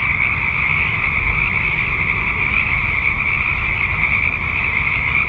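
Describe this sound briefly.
A dense chorus of many frogs calling at once: a steady, unbroken wall of high-pitched calls that never pauses.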